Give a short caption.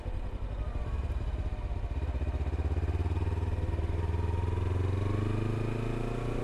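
Kawasaki Versys X 300's parallel-twin engine running under way.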